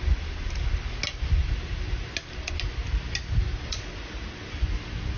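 A brown drink poured over ice cubes in a glass, the ice cracking and clinking in a scatter of sharp ticks, about seven over a few seconds.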